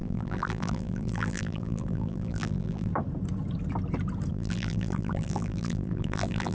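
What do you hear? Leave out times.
Water dripping and trickling off a wet fishing net as it is hauled in over the side of a small outrigger boat and fish are picked from it by hand. Scattered sharp knocks and taps come from the net and hands against the hull, over a steady low hum.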